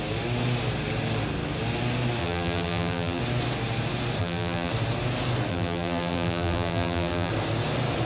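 Petrol backpack brush cutter running steadily at working speed while it cuts through tall grass.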